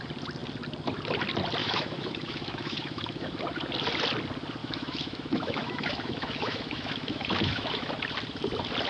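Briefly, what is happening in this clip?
Sea water splashing and rushing along the hull of a canoe moving through choppy water, with frequent irregular splashes and wind on the microphone.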